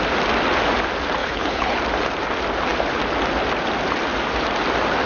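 Steady rain falling: an even, dense hiss of drops that does not let up.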